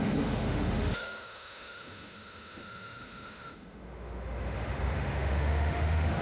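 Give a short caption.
Diesel locomotives and a train passing close by.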